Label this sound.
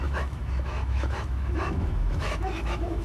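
dog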